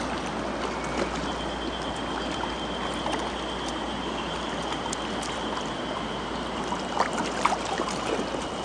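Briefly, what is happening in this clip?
Shallow stony river running steadily.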